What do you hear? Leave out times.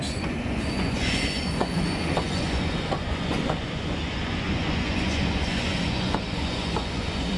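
A train of coaching stock rolls slowly past on the rails.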